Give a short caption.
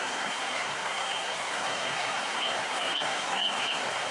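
Steady rush of a river running through the valley.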